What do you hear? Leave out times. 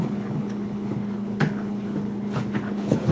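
German Shepherd puppy playing with a Jolly Ball, a hard plastic dog ball: scattered, irregular knocks, taps and scuffles of the play, over a steady low hum.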